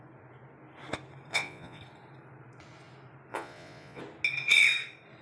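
Kitchen utensils clinking: two sharp clinks about half a second in, another just before the middle, then a louder ringing clatter around four and a half seconds in.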